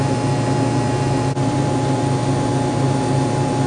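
Arc welding on steel: a steady hiss over a low machine hum, with one brief drop about one and a half seconds in.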